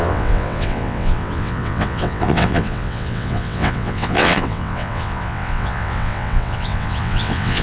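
Scattered clicks and knocks of fishing gear being handled on a hard plastic kayak, with one louder knock about four and a half seconds in and a quick run of clicks near the end.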